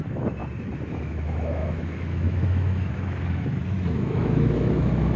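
Motor scooter riding along at road speed: its engine makes a steady low hum under broad road and air noise.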